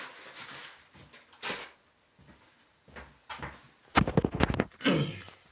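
A door being handled: a burst of rapid rattling knocks about four seconds in, followed by a short falling creak.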